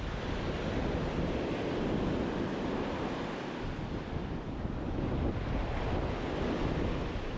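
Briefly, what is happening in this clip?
Atlantic Ocean surf.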